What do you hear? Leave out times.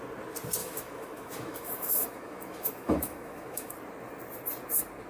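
Light clicks and scratches of a push pin being worked into small thermocol (polystyrene foam) balls and the balls being handled.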